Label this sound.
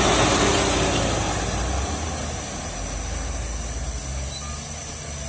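wheel loader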